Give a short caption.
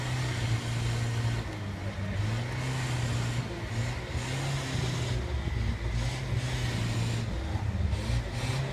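Off-road 4x4 engine running and revving unevenly, its pitch rising and falling again and again.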